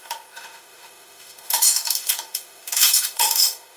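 A wrench working the table-squaring adjustment bolt under a bandsaw table, making short bursts of rapid metallic clicking, about three of them, with quiet pauses between.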